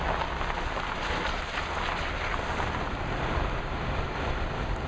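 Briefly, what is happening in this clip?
Tyres of a 1991 Toyota pickup rolling slowly over loose gravel, a dense steady crackle, with the truck's V6 engine running as a low drone underneath.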